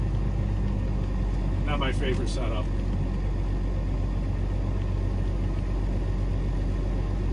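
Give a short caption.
Peterbilt 389 semi truck's diesel engine running at low speed as the truck creeps along, a steady low drone heard from inside the cab, with a few faint clicks.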